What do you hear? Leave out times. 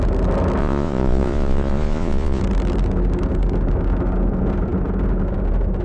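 Falcon 9 rocket's first stage, nine Merlin 1D engines, rumbling steadily in ascent, heard from far off on the ground.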